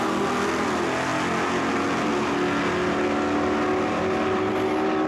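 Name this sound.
car engine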